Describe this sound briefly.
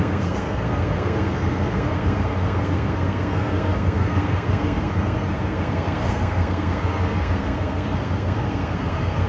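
Cabin noise of an MTR M-Train running at speed through a tunnel. Wheels rumble steadily on the rails, and a faint steady whine from the drive sits above the rumble.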